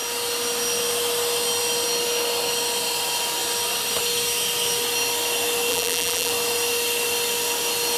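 Gaocheng GC-VC25L wet and dry vacuum cleaner running at full power, a steady whine, as its rubber squeegee nozzle sucks water off a tiled floor.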